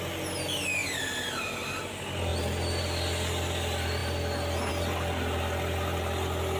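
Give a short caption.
Hydraulic excavator at work: its diesel engine runs steadily while the bucket digs, with repeated knocks and clanks of metal and soil.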